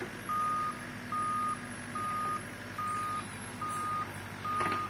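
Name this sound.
backup alarm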